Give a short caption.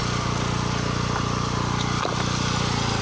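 Portable petrol generator engine running steadily.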